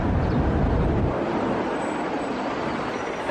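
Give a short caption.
Street traffic noise: a steady hiss of passing vehicles.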